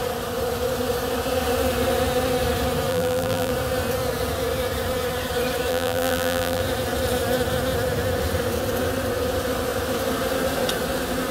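Bees buzzing as they forage on the flowers of an oriental creeper vine, many together making one steady, even-pitched hum.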